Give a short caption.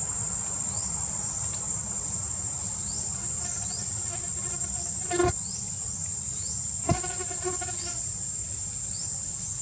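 Forest insects, crickets or cicadas, keep up a steady high-pitched drone with repeated short chirps.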